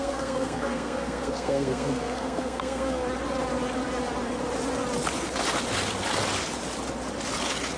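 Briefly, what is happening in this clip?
Flies buzzing around a poached rhino's carcass.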